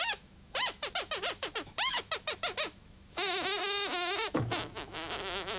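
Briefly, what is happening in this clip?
Sweep glove puppet's squeaker voice: a string of high-pitched squeaks that swoop up and down in pitch. It comes in bursts.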